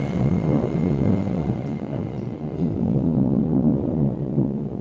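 Rolling thunder rumbling low and continuously, swelling in loudness about a second in and again around three to four seconds in.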